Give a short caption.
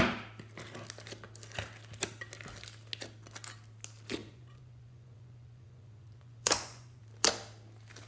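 Hands squeezing, kneading and stretching a large lump of slime mixed with foam beads, making irregular sharp pops, clicks and crackles as air pockets burst.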